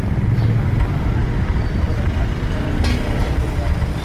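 A motor vehicle's engine running with a steady low rumble, with a short click about three seconds in.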